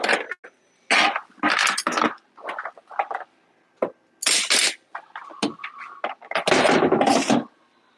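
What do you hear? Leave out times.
Metal cutlery and measuring cups clinking and clattering as they are dropped and sorted into a kitchen drawer, in an irregular series of sharp clacks.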